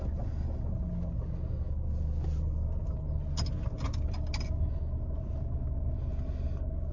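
Jeep Renegade running with a steady low rumble, heard from inside the car, with a few light clicks and rattles about halfway through.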